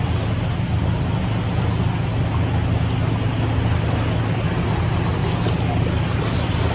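Steady rush of wind buffeting the microphone over small waves lapping at the shoreline, with a heavy low rumble; it drops off abruptly near the end.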